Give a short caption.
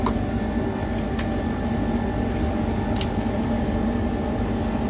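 Split air-conditioner outdoor unit running steadily, compressor and condenser fan humming, freshly recharged with refrigerant after its leaking condenser coil was replaced.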